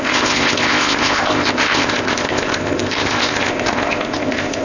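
Aquarium water sloshing and trickling as a hand moves through it around a floating plastic bag: a dense run of small splashes and drips over a steady low hum.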